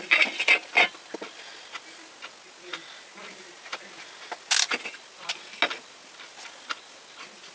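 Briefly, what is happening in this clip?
Scattered light clicks and knocks as small wooden leg discs and a combination square are picked up and set down on a wooden board, a few sharper taps standing out among quieter handling sounds.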